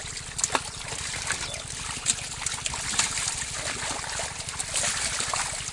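Water splashing and trickling in a seine net crowded with live fish, with short sharp splashes here and there as the fish thrash and are scooped out with a plastic basket.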